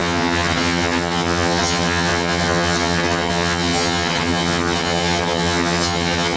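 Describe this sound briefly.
TYM1050Y automatic flatbed foil-stamping press running: a steady mechanical clatter with dense, rapid clicking from its sheet feed and platen.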